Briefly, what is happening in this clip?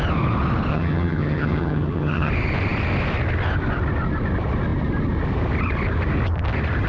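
Steady, loud rush of wind buffeting a wing-mounted camera's microphone in hang-glider flight.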